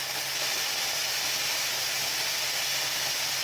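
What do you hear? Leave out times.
Eggplant and peppers sizzling in a hot wok.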